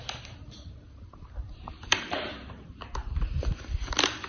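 A kitten biting and gnawing at a meat-flavoured cat treat stick held out by hand: scattered small clicks, two sharper ones about two seconds in and near the end, and a few dull knocks a little after three seconds.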